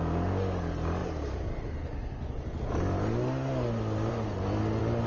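Motorcycle engine pulling away: it runs low at first, rises in pitch about three seconds in as the bike gathers speed, then holds a steady note.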